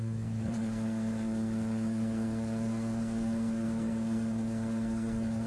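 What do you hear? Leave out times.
Yamaha MT-09's three-cylinder engine breathing through a full titanium Akrapovic exhaust with no baffle, accelerating hard up through the gears.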